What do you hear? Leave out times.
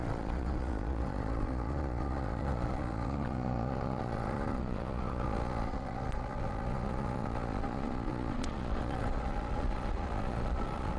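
Motorcycle engine under way with wind noise on the microphone. The engine pitch climbs through the gears and drops back at three shifts.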